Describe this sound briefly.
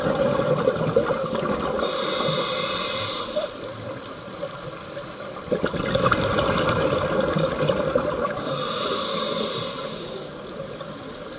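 A scuba diver breathing through a regulator underwater.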